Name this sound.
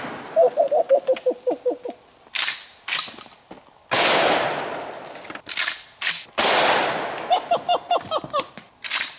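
shotgun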